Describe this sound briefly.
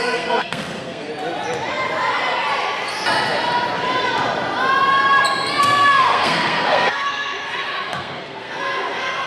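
Volleyball game sounds in a gymnasium: repeated high-pitched squeaks of shoes on the court floor and players calling out, with a few sharp hits of the ball, echoing in the large hall.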